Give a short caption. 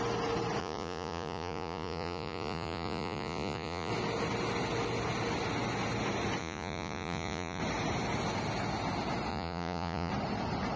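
100 hp Caiman tractor's diesel engine running steadily as it pulls a New Holland 648 round baler, with the baler's machinery running too. The sound fades gradually as the rig moves away.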